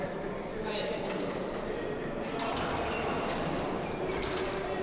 centre de détention de Loos